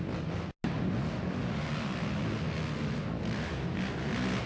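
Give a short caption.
Loud racing ATV (quad) engines revving on a steep dirt hill climb, their pitch repeatedly rising and falling.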